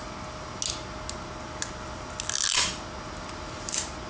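Scattered light clicks of a small plastic module being handled, with one brief crinkling rustle about two and a half seconds in as the protective plastic film is peeled off a small solar panel.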